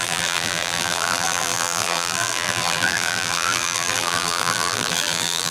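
Several electric RC stadium trucks with 13.5-turn brushless motors racing, their motor whine rising and falling in pitch as they accelerate and slow. A sharp knock comes about five seconds in.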